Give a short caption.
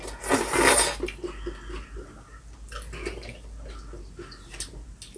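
People eating beef rib soup: three loud slurps of noodles and broth, spread over the stretch, with quieter chewing and the light clink of chopsticks and spoons on ceramic bowls in between.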